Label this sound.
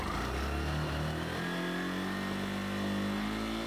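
motorcycle engine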